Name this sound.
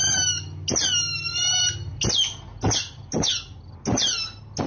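otter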